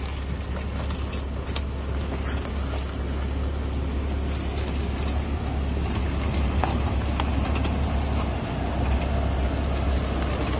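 Maserati Levante SUV creeping down a steep muddy dirt track, its engine running low and steady while the tyres crunch and click over stones and ruts. It grows gradually louder as it comes closer.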